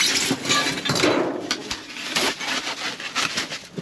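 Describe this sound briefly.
Plastic bags and bubble wrap rustling and crinkling as a hand rummages through trash in a dumpster.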